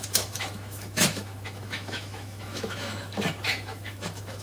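Pembroke Welsh corgi puppy breathing hard as it panting and sniffing at a watermelon, in short, faint, irregular breathy huffs.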